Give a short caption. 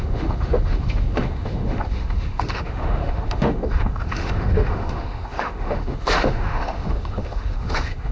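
Water slapping against the hull of a small wooden outrigger boat, with wind noise on the microphone and scattered sharp knocks from rod-and-reel handling as a metal jig is worked.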